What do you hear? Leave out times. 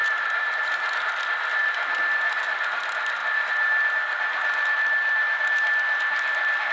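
Model train running on the layout: a steady small-motor whine with faint ticking from the wheels on the track.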